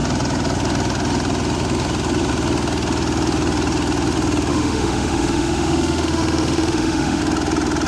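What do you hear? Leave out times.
Quick H-140R mini rice combine harvester running steadily as it cuts and threshes rice, its engine giving a constant, unchanging drone.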